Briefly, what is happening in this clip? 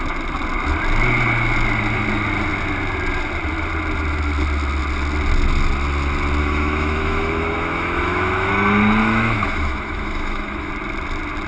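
Honda CBR600RR's inline-four engine running under way, its pitch climbing and dropping several times as the bike accelerates, changes gear and slows, over a steady rush of wind.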